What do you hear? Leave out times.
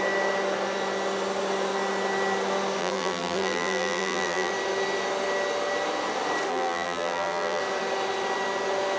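Wap robot vacuum cleaner switching on after a couple of clicks.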